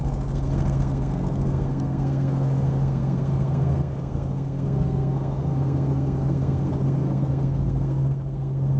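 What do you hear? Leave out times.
Helicopter engine and rotor running close by: a loud, steady low hum with overtones.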